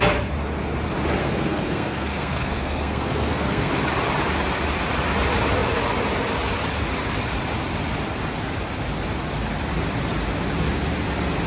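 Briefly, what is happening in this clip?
WashTec SoftCare Bravo rollover car wash running, a steady rush of spraying water.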